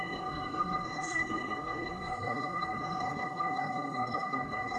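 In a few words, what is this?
crossing bell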